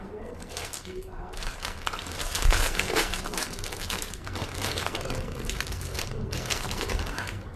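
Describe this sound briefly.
Foil trading-card pack wrappers crinkling as they are torn open and handled.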